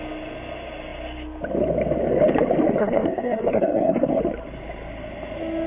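Scuba regulator breathing underwater: a long, loud rush of exhaled bubbles starts about one and a half seconds in and lasts about three seconds, with quieter stretches before and after.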